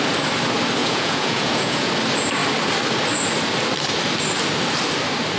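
Forest ambience: a steady rushing background with a short, high, thin chirp about once a second and a few faint clicks.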